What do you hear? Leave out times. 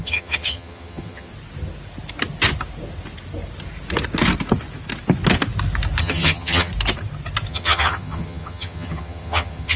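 Parts of a takedown knife being handled and fitted together: the cupronickel guard and fittings sliding on the steel tang, with scattered clicks, clinks and scrapes of metal on metal.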